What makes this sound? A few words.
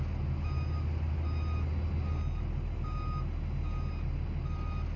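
backup alarm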